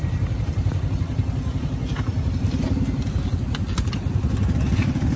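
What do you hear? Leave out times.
Busy outdoor street-market ambience: a steady low rumble of traffic with people talking in the background.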